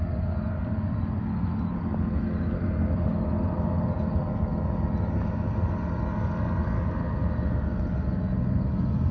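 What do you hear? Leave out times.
Paramotor (powered paraglider) engine and propeller droning overhead.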